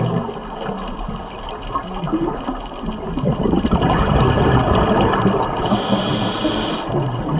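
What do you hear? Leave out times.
Scuba regulator breathing underwater.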